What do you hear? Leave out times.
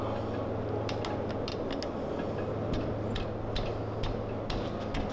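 Rubber handlebar grip being pushed and twisted onto a mini bike's steel handlebar, with many irregular clicks and knocks over a steady low hum and rushing noise.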